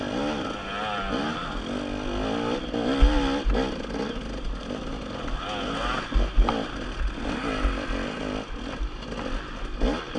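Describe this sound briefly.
Dirt bike engine revving up and down constantly as it is ridden over rough, rutted single-track, with scattered thumps and clatter from the bike hitting bumps.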